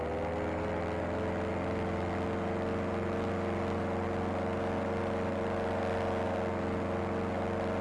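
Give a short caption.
Paramotor engine and propeller running under power.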